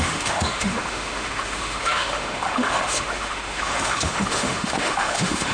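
Shallow seawater lapping and trickling around floating ice floes, with small splashes, a few sharp knocks and brief bits of voice.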